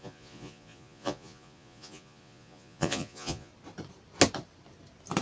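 Trench knife blade picking and scraping at packing tape on a cardboard box: scattered small clicks, scratches and taps, the loudest about four and a half seconds in.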